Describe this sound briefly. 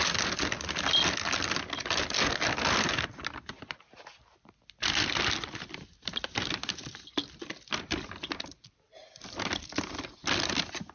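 A ferret digging and rolling in a plastic bag of pellet litter: pellets rattling and the bag crinkling in irregular bursts.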